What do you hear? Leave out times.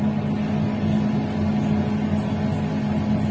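Steady hum and running noise of an electric passenger train in motion, heard from inside its rear cab, with a strong low droning tone that does not change.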